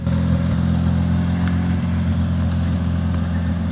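Mazda RX-7's rotary engine idling steadily, an even low drone.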